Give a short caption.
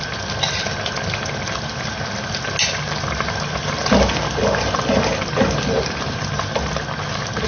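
Wooden spatula stirring beef pieces and yogurt-onion paste as they fry in an aluminium pot, making wet, sloshing stirring sounds. Now and then it knocks against the pot, and a steady hum runs underneath.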